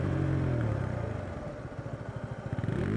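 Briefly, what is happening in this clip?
Husqvarna Svartpilen 401's single-cylinder engine under way.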